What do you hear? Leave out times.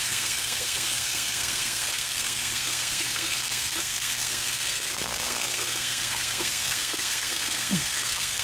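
Pork belly sizzling steadily on a tabletop grill pan.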